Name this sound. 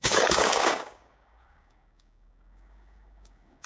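shotgun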